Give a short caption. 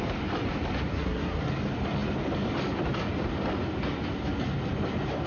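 Passenger coaches of a train rolling past on the rails, their wheels clicking over the rail joints in a rhythmic clickety-clack.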